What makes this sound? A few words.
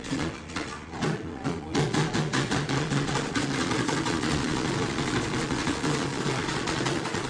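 ice cream spatulas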